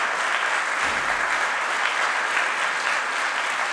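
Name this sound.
applause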